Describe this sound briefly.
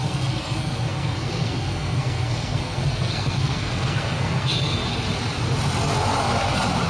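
Steady low rumble and hum of background noise.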